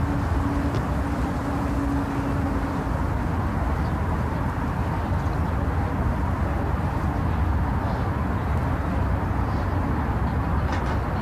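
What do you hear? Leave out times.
Steady road and engine noise of a moving car, heard inside the cabin.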